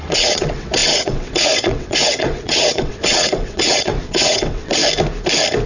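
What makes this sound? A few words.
ratchet wrench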